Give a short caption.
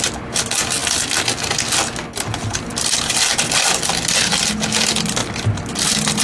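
Foil wrappers of football trading-card packs crinkling and tearing open, mixed with rapid clicking and flicking of cards being handled and sorted.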